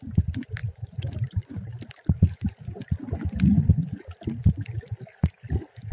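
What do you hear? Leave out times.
Water heard through a submerged camera: muffled, uneven low sloshing and gurgling that keeps surging and dropping away, with many sharp clicks scattered throughout.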